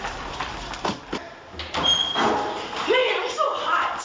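Children running on a hard floor, with sharp footfalls and knocks, then girls' voices calling out over the second half.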